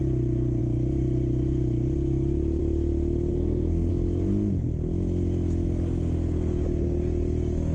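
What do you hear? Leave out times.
Quad bike engine running under way on a dirt track.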